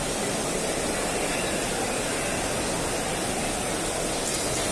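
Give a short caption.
Heavy rain falling steadily onto a wet stone courtyard, an even rushing hiss.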